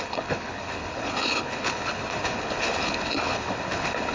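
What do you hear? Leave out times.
Folding knife cutting through a crisp toasted sandwich on a wooden board: a short crunching and scraping of the crust, with a few sharp clicks.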